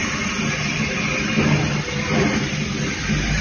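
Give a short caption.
Black Hills Central Railroad steam locomotive standing at rest, with a steady hiss of escaping steam.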